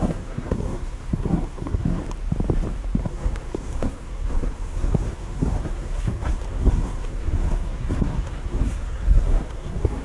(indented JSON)
{
  "title": "Fuggerstraße, Augsburg, Deutschland - winter speaks königsplatz augsburg",
  "date": "2021-01-17 20:40:00",
  "description": "This recording is from Sunday evening, January 17, shortly before 9 p.m., the closing time of the lockdown crossing the Königsplatz in Augsburg in dense snowfall and about 5-10 cm of wet snow on the ground.",
  "latitude": "48.37",
  "longitude": "10.89",
  "altitude": "494",
  "timezone": "Europe/Berlin"
}